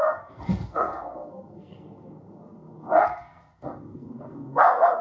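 A dog barking about four times, a second or two apart, with a sharp knock about half a second in.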